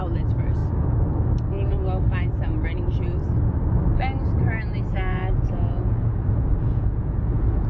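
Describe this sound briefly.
Steady low rumble of road and engine noise inside a moving car's cabin. Voices come and go over it several times.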